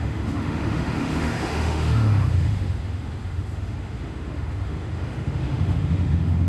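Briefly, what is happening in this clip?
Street traffic noise: a steady low rumble of cars.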